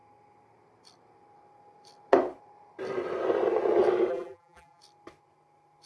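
A sharp crack, then the plastic screw lid of a Marmite jar grinding as it is twisted for about a second and a half. Soft ticking about once a second runs underneath.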